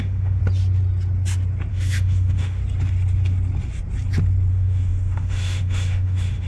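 Microfiber towel wiping a car's side window glass in short rubbing strokes, over a steady low hum.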